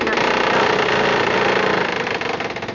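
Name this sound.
machinery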